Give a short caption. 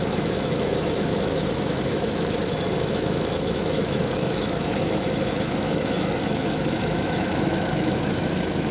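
Small portable engine of a trackside power unit running steadily.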